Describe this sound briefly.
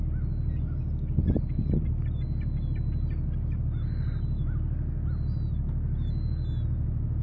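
Gulls calling again and again.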